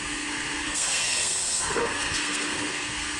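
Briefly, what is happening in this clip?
Homemade firewood processor running: its saw and roller-bed drive make a steady mechanical whine.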